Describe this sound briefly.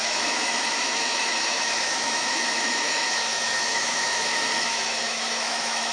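Hair dryer blowing steadily at full power, used to push and spread wet pour paint across a canvas.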